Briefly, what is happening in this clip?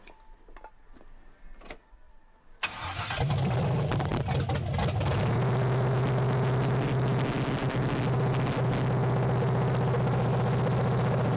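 Rebuilt 5.3 L LS V8 with a Holley 750 double-pumper carburettor starting.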